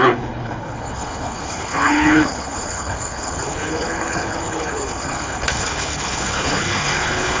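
Cattle mooing, four calls: two short ones, then two longer, drawn-out ones. A single sharp click comes about two-thirds of the way through.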